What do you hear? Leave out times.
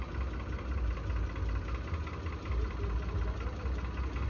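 New Holland 3630 tractor's diesel engine running steadily, heard from the driver's seat.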